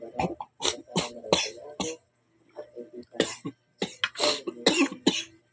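A man coughing in two bouts of several coughs each, with a short pause between them.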